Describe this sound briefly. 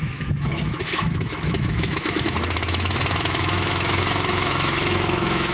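Small generator engine, fitted to a motorcycle to spin a propeller fan, being started.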